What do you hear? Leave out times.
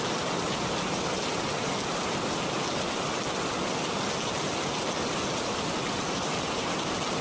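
Heavy rain falling steadily, a dense even hiss without a break.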